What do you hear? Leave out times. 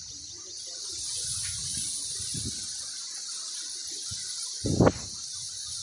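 A steady, high-pitched chorus of insects from the reed bed.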